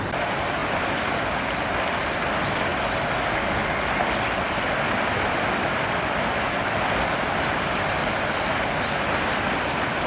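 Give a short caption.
Water spilling over a low concrete step into a moat.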